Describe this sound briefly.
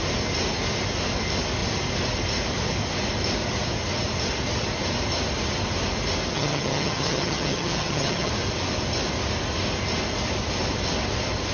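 Loud, steady machinery drone of a ship's engine room.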